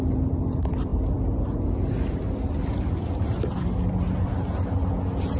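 Goat kids eating grain pellets from a pan, faint crunching and nibbling over a steady low rumble with a faint hum. A single sharper click comes about three and a half seconds in.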